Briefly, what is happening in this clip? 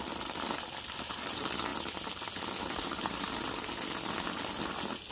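Water from a garden hose splashing steadily onto soil and plants in a garden bed.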